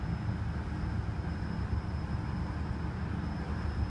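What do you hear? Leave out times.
Wright StreetDeck double-decker bus cruising at motorway speed, heard from inside on the upper deck: a steady low engine drone and road rumble, with a faint steady high whine above it.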